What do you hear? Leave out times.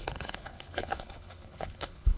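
Phone handling noise: fingers and hands rubbing and scraping against the phone near its microphone, with scattered sharp clicks.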